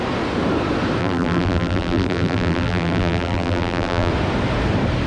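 Heavy storm surf breaking and washing up the beach, a steady roar, with wind rumbling on the microphone.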